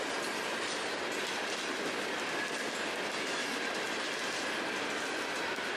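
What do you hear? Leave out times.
Norfolk Southern coal hopper cars rolling past at close range, a steady rumble of steel wheels on rail with clickety-clack over the joints and a thin steady squeal above it.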